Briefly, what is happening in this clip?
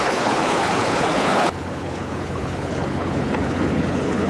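Ocean surf washing against the rocks of a stone jetty and shore, a continuous hiss, with wind buffeting the microphone as a low rumble.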